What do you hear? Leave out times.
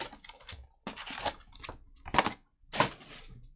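Handling noise of foil trading-card packs and a cardboard card box: scattered short rustles, taps and clicks with quiet gaps.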